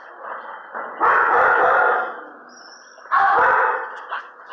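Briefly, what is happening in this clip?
Dog barking in a tiled kennel with metal gates.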